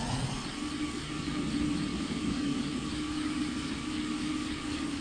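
A motor running steadily with a humming whir, its pitch rising quickly just as it starts.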